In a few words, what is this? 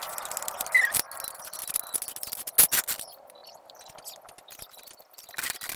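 filler spreader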